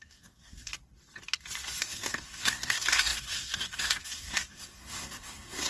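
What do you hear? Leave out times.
Paper takeout bags crinkling and rustling as they are handled and folded, a McDonald's paper bag among them, in irregular bursts.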